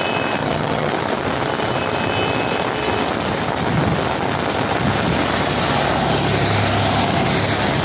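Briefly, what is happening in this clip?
Heavy rain falling steadily, a dense even hiss of drops hitting the ground and surfaces.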